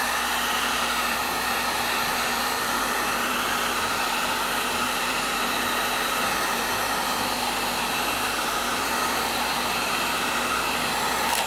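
Heat gun blowing steadily, a rushing hiss with a faint low hum, heating the phone to loosen the battery before it is pried out. It cuts off shortly before the end.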